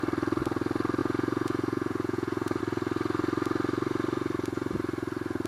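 Dirt bike engine running steadily at low speed while being ridden, with a fast, even exhaust pulse that eases off slightly near the end.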